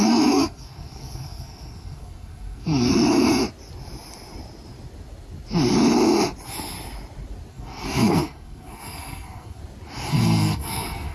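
A sixteen-year-old Jack Russell Terrier is asleep and snoring loudly. It gives a snore every two to three seconds, about six in all. The one about eight seconds in is shorter and sharper.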